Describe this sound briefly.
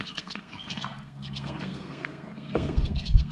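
Kayak paddle strokes splashing and dripping water, with many short bird chirps throughout.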